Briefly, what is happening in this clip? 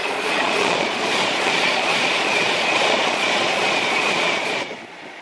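Virgin Class 390 Pendolino electric train passing at speed.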